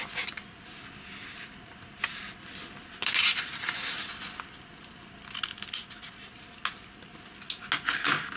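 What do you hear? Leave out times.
Scissors snipping thin paper, with paper rustling and creasing as strips are folded and pressed by hand: irregular short, sharp snips and scratchy rustles with pauses between.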